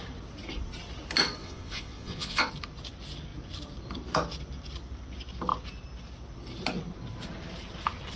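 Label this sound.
brake caliper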